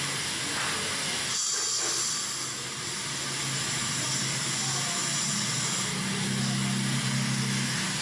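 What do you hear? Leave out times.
A steady hiss with a few short clicks.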